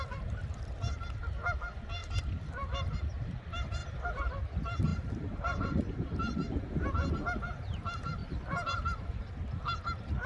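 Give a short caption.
Canada geese honking over and over in short calls, over a steady low rumble.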